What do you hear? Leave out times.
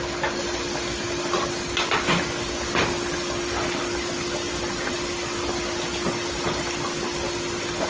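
Pork steaks simmering in broth in a skillet, a steady bubbling hiss over a constant hum.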